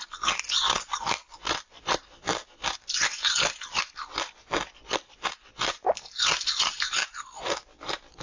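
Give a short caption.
Close-miked chewing of crushed purple ice: rapid, dense crunching.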